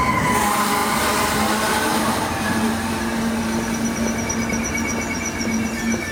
Rifredi railway station, Firenze, Italia - jumping on the train
Jumping on the train from Rifredi railway station. the station is more quiet than others, but noise from the the train brakes when stopping is really disturbing to our ears...